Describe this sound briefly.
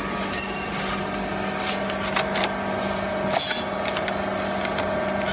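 Steady hum of machinery, likely the baler's hydraulic power unit running, with a few light clicks and knocks as cord is tied around a compressed cardboard bale by hand.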